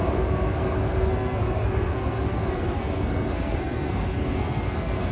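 Passenger coaches of a train rolling past, a steady rumble of wheels on the rails with a steady hum over it.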